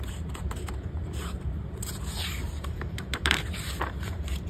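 A page of a hardcover picture book is turned by hand, with faint paper scraping and rustling. A few light clicks come near the end.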